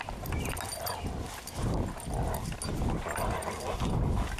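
Tug-of-war with a dog on a rope toy close to the microphone: irregular rough low bursts of sound from the dog's pulling and play, with scattered knocks and rustling.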